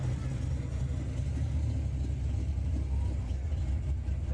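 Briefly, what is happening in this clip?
Low, steady engine rumble from cars cruising slowly past, with people chattering over it.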